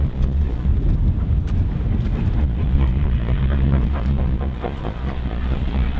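Steam locomotive hauling a train of coaches past, with irregular clicks from its wheels, under a heavy rumble of wind buffeting the microphone.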